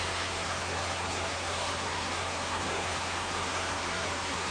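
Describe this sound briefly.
Loud, steady engine-like roar with a constant low hum, unchanging throughout.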